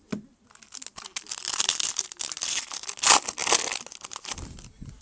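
Foil wrapper of a 2008 Upper Deck Heroes baseball card pack being torn open and crinkled by hand, a dense crackling rustle that builds for about three seconds and peaks near the three-second mark. A single knock comes just before it starts.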